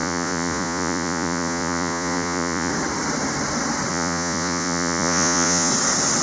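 Waterfall crashing into its plunge pool: a steady rush of falling water that grows a little louder and brighter about five seconds in.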